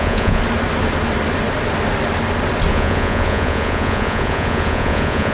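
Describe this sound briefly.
Scattered light clicks of a computer mouse at irregular intervals as map stamps are placed, over a faint steady low hum.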